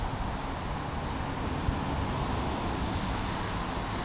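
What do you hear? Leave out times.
Steady outdoor background noise with a low rumble and no clear single source.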